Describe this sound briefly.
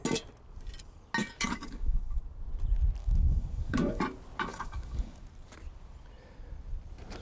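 Metal clanks and knocks as a cast-iron Dutch oven is set back down in a metal pan.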